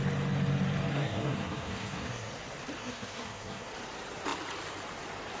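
A 90 hp outboard motor on an aluminum speedboat running at speed. Its engine tone fades after about two seconds, leaving a steady rushing of water from the wash. There is a single sharp tick about four and a half seconds in.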